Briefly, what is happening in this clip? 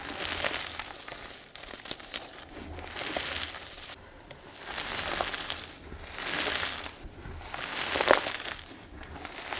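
Hands squeezing and crumbling lumps of reformed gym chalk in loose chalk powder.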